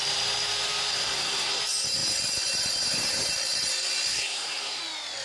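Evolution EVOSAW180HD 7-1/4-inch steel-cutting circular saw running at full speed with a steady high whine. From about one and a half seconds in, a harsh grinding rasp joins it for about two and a half seconds as the blade cuts through a square steel bar. Near the end the trigger is released and the motor's whine falls in pitch as it winds down.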